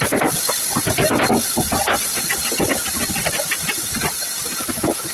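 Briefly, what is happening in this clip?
Hand saw rasping through a carved wooden moulding strip in a few strokes.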